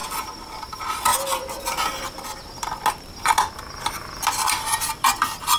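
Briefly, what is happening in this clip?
Sheet-metal parts of an old lamp housing being handled and taken apart with hand tools: scattered metallic clicks, clinks and knocks.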